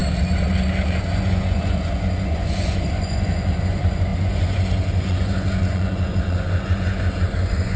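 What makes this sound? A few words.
freight train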